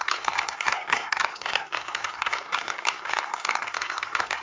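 Audience applauding: dense, continuous clapping from many hands.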